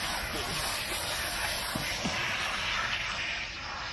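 Water spraying steadily from a pistol-grip garden hose nozzle onto a wet dog's fur. The spray starts abruptly just after the start and eases slightly near the end.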